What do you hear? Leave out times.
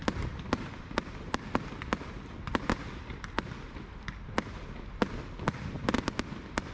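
Aerial fireworks display: a rapid, irregular string of bangs and crackles from shells bursting overhead, over a steady low rumble.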